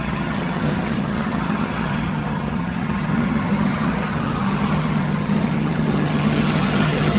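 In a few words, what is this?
aircraft tug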